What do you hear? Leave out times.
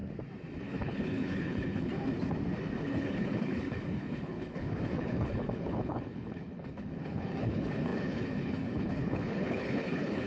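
Railtour passenger coaches rolling past close by as the train pulls out, wheels clicking over rail joints under a steady rumble.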